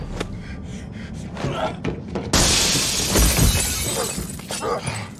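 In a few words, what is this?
breaking glass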